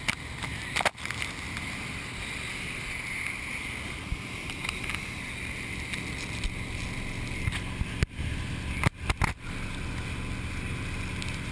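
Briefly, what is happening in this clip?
Motorboat running at speed, a steady rush of wind and churning wake water over a hull-mounted action camera. Several clusters of sharp knocks and crackles on the camera housing as hands touch it.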